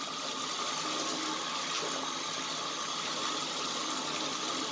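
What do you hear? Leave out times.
Bathtub faucet running steadily.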